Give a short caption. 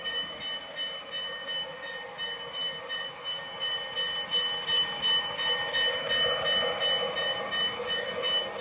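Menards Gen II Santa Fe O-gauge diesel model locomotive running with Lionel passenger coaches on three-rail track: a steady high motor whine over the continuous rumble of wheels rolling on the rails.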